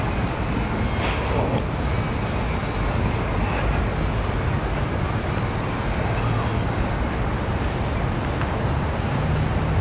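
Steady hum of city road traffic, with a brief sharp noise about a second in.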